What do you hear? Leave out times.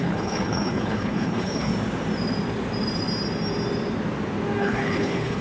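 Bi-level commuter train cars rolling past the platform with a steady rumble of wheels on rail.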